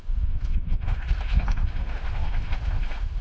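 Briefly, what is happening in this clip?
Hot metal lump, an alloy of copper, brass, bronze and orpiment, quenched in a bowl of liquid with tongs.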